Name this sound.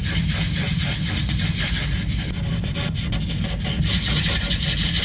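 marker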